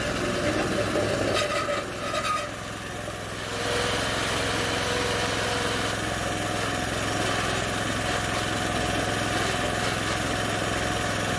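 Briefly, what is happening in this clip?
Small gas engine of a homemade bandsaw mill running.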